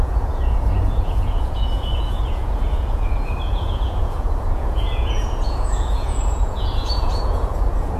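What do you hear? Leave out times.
Small birds chirping and calling on and off over a steady outdoor rush with a low rumble.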